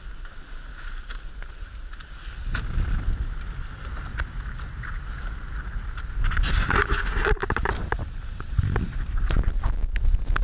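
Wind on the microphone and water rushing past the hull of a Marstrom 32 racing catamaran under sail, the rumble growing louder about three seconds in. Sharp knocks near the end as the camera is handled.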